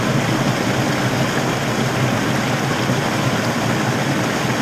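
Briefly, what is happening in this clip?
Small creek waterfall, water running and splashing in a steady rush.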